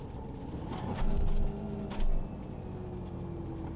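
Motorhome driving slowly round a roundabout, heard from inside the cab: steady engine and road rumble, with two short low thumps about a second and two seconds in. The engine note falls slightly near the end.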